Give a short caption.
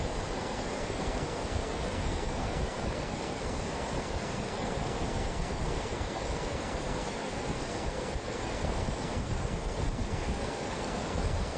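Mountain river rapids rushing over a rocky bed: a loud, steady, unbroken roar of white water, with some wind buffeting the microphone.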